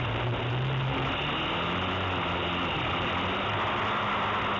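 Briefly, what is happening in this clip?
Autocross car's engine heard from inside the cockpit while racing on a dirt track. The engine rises and falls in pitch again and again as the driver accelerates, lifts and changes gear, over a constant rush of noise.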